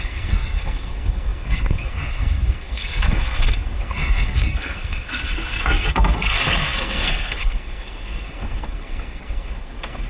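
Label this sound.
canoe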